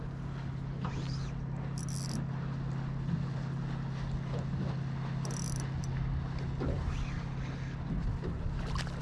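A steady low motor hum over water lap. A hooked red snapper is brought up and splashes at the surface near the end.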